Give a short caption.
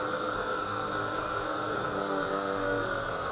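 RC hydroplane's electric motor running steadily under ESC control, spinning its flex shaft and three-bladed prop out of the water. It is a steady hum of several held tones over a hiss.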